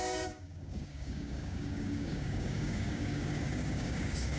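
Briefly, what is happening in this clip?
Tasrail TR-class diesel locomotives hauling a container freight train past close by: a steady low engine rumble and wagons rolling along the track.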